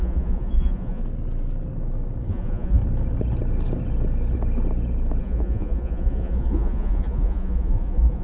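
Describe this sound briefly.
Fishing boat's engine running steadily with a low hum, with scattered clicks and knocks of tackle being handled.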